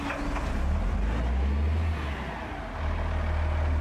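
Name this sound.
wheel loader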